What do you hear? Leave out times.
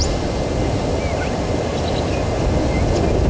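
Outdoor waterhole ambience: a steady low rumble of wind on the microphone.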